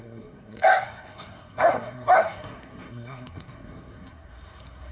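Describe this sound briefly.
A dog barking six short times, mostly in quick pairs with pauses between.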